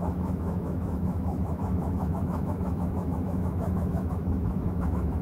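Paintbrush dabbed and stroked quickly on a textured canvas: a rapid run of faint scratchy strokes, several a second, that stops near the end, over a steady low hum.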